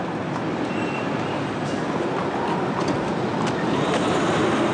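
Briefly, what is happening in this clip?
Busy city street noise: traffic passing in a steady rumble, with a few light clicks and knocks over it.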